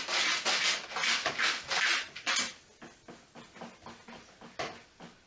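A utensil stirring and scraping food in a frying pan: a quick run of loud scraping strokes for about three seconds, then lighter taps and clicks against the pan.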